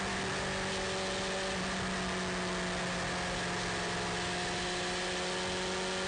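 Yamaha FZR1000's inline-four engine running steadily at highway cruising speed, its note edging slightly higher near the end, under a loud, continuous rush of wind noise.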